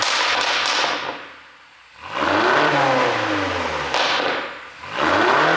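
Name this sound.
car engine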